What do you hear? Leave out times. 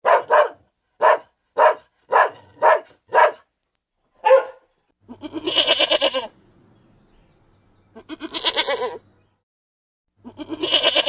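A quick run of six short, sharp animal calls.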